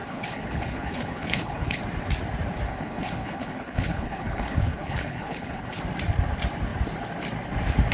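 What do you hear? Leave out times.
Plastic Pyraminx puzzle being turned quickly by hand.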